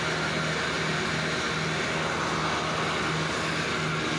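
Loud, steady running of an engine or machine, with a low hum that pulses about twice a second.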